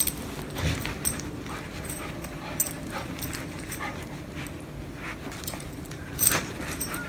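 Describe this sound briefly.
A dog moving about restlessly, his metal collar tag jingling in scattered small clicks.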